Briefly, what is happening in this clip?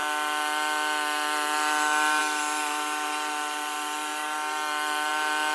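Engine of a Honda self-propelled walk-behind mower, a single-cylinder four-stroke, running at a steady speed while it cuts grass. It makes one steady pitched hum that swells and fades a little as the mower moves across the lawn.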